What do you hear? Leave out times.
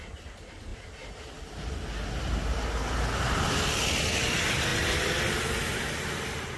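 A road vehicle passing.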